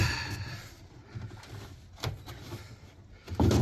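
Plastic boat deck hatch being opened by hand. A short scraping rub at the start, a few light clicks, then one loud clunk near the end as the lid is freed and lifted.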